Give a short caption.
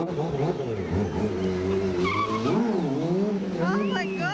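Streetfighter stunt motorcycle's engine revving up and down over and over, with long tyre squeals as the tyre slides on the asphalt during the stunts.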